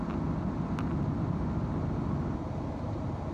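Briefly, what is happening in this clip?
Diesel engine drone of the Hokuto limited express train, heard from inside the passenger car while running, with a low steady hum and scattered sharp clicks.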